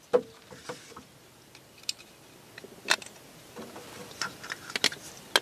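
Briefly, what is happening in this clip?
Scattered light clicks and knocks of Jetboil stove parts, plastic cups, a metal pot and its folding red pot support, being handled and packed on a metal camp table.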